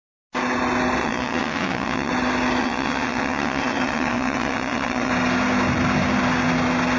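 Engine idling steadily, a constant hum over an even rumble, starting suddenly about half a second in.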